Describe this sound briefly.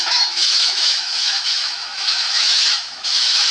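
Cardboard packaging and a metal furniture frame being handled: repeated rustling and scraping.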